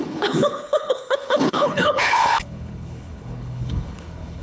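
A person chuckling and laughing for a couple of seconds, then a low steady hum with a few faint clicks.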